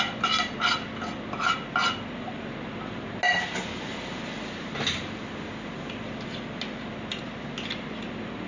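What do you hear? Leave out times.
Metal spoon scraping and clinking against a pot and rolling board as hot, sticky peanut-and-sugar chikki mixture is scraped out and spread flat.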